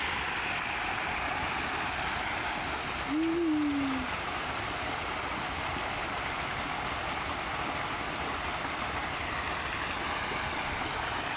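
Water from a rice-field irrigation ditch pouring steadily over a small drop from a concrete channel, a continuous rushing splash. About three and a half seconds in there is a brief low hum-like voice sound.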